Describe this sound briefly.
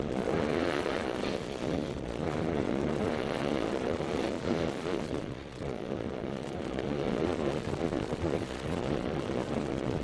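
Snowboard sliding and scraping over packed snow, with wind buffeting the helmet-mounted camera's microphone.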